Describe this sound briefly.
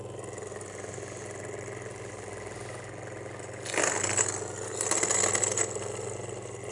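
Fellow Ode electric flat-burr coffee grinder running steadily, crunching a 13 g dose of light-roast beans, with crackling that thins out as the dose runs through the burrs.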